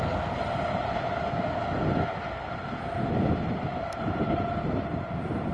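Express passenger train running by and moving away, its wheels rumbling over the rails and slowly fading, with a steady high-pitched tone over the rumble.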